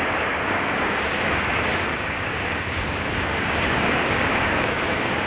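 Steady rush of wind and churning sea water around ships under way at speed, an even noise with no distinct events.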